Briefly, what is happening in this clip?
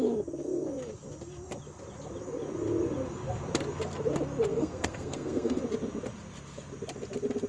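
Male domestic pigeon cooing over and over, a steady run of low rolling coos: a cock calling to his hen.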